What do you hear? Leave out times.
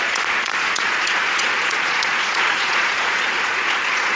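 Audience applauding.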